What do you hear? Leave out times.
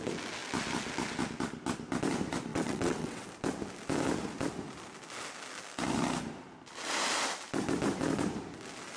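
A 100-shot mixed-tube consumer fireworks cake firing in rapid succession: quick launches and crackling aerial bursts.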